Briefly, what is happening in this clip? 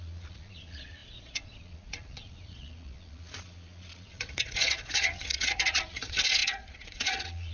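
Irregular light clinks, taps and scrapes from hands handling an aluminium drink can, bamboo stakes and small tools while building a trap.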